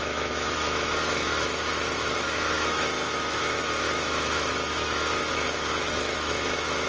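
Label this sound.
lawn mower engine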